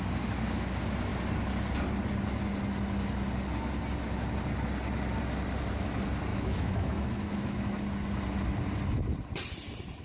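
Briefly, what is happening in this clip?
Mack cabover garbage truck running with a steady engine hum as it moves up to the curb.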